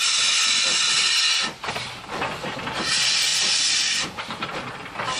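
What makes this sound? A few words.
steam locomotive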